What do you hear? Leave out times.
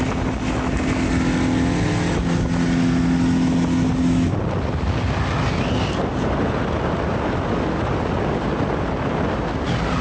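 Outboard motor of a small center-console boat running steadily while the boat cruises, under a haze of wind and water rush.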